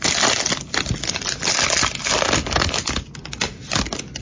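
A Donruss Optic football card pack's foil wrapper being torn open and crinkled in the hands, in bursts of crackling that are loudest about two seconds in, then a few lighter rustles.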